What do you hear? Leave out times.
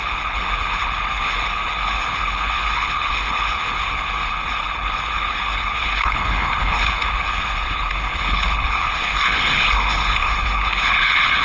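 Steady rush of airflow over the camera during paragliding flight, swelling a little now and then.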